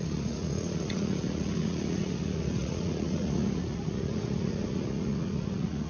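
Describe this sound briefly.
A motor drones steadily with a low hum.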